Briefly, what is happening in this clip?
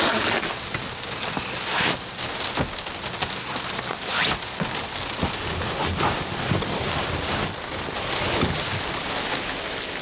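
Heavy rain falling steadily.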